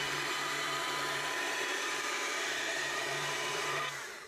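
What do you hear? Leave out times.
Stihl chainsaw running at high speed while the tip of its bar cuts straight lines about a quarter inch deep into a thin board.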